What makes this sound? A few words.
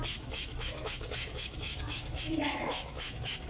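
spray bottle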